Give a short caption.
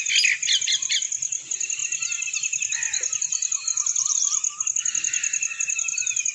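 Outdoor birdsong.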